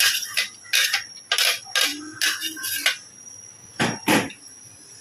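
About a dozen quick, sharp taps in three seconds, then two heavier knocks about a second later: a plastic blender jug being knocked against an aluminium wok to shake out the last of the ginger paste.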